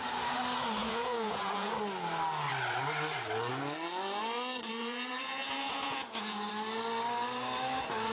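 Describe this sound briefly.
Rally car engines at high revs through a series of passes, the pitch climbing through the gears and dropping steeply under braking. The sound jumps abruptly from one car to the next a few times.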